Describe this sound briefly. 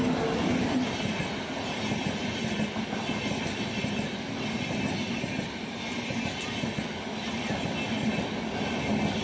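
A train passing close by at speed.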